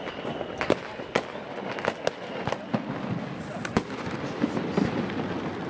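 Fireworks going off all around: about a dozen sharp bangs and pops at irregular intervals over a steady background rumble and crackle.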